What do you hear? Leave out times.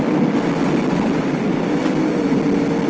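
Car engine hum and road noise heard inside the cabin while driving, a steady drone whose pitch shifts slightly now and then.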